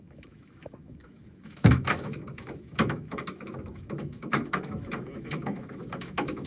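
Irregular knocks and slaps aboard a small open fishing boat at sea, the first and loudest about one and a half seconds in, then several a second.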